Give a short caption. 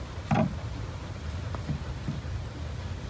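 Irregular soft thumps, scuffs and rubbing against cardboard as tiny kittens scramble about in a towel-lined cardboard box right at the microphone, a few knocks louder than the rest.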